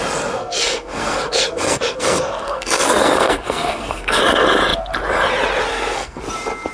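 A person slurping ramyeon noodles and broth from a small bowl: two loud slurps, about three seconds in and again about a second later, between softer chewing and breathing sounds.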